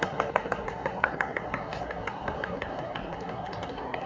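Long press-on fingernails clicking and tapping against each other in a quick, irregular run of light clicks.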